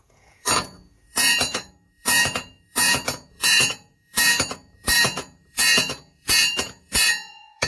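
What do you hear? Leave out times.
A small hammer striking a narrowboat's propeller blade while a lump hammer is held behind it as a backing stock.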